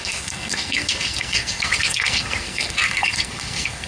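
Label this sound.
dripping water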